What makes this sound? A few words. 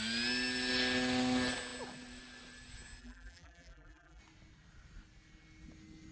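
RC plane motor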